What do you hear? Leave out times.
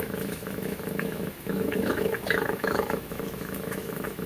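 Cat eating wet food from a stainless steel bowl.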